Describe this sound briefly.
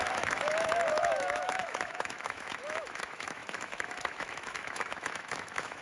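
Audience applauding.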